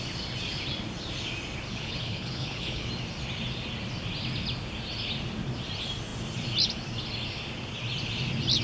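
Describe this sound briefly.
Dawn chorus of many birds singing at once, a dense overlapping chatter.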